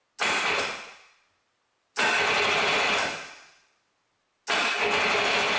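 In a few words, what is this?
starter motor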